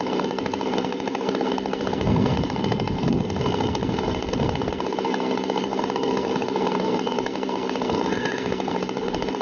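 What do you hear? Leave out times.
A chainsaw engine running steadily high up a coconut palm trunk.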